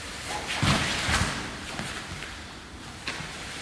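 Two people's bodies hitting padded martial-arts mats during a jiu-jitsu double ankle sweep done at full speed: two dull thumps about a second in, half a second apart, then quieter scuffing of gis and bodies on the mat.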